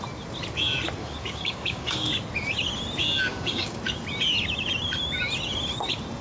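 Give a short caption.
Small chicks in a pen with helmeted guineafowl peeping.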